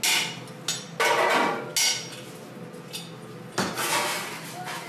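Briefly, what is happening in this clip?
Steel moulding flasks and mould parts knocked and set down against each other on a foundry sand bench.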